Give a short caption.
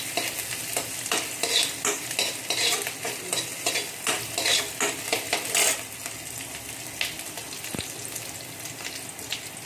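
Steel spoon scraping and knocking against an aluminium kadai while stirring chopped onion and green capsicum frying in oil, over a steady sizzle.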